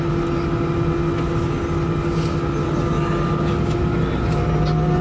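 Steady jet-engine hum and rumble of an Airbus A319 taxiing, heard from inside the passenger cabin, with faint steady whining tones over it; about four and a half seconds in, another faint whine comes in and rises slightly.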